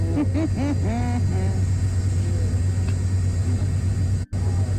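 Steady low drone of a private jet's cabin in flight, with a voice briefly over it in the first second or so. The sound cuts out for an instant about four and a half seconds in.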